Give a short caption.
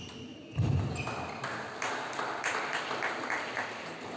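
Shoes squeaking on a wooden badminton court during a rally.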